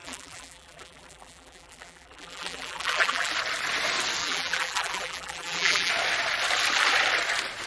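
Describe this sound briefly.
Bagged ice cubes poured from plastic bags into a water-filled tub, a rushing clatter and splash.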